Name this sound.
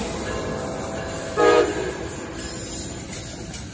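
train horn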